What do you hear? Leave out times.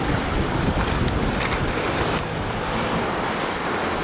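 Small ocean waves washing and breaking against shoreline boulders.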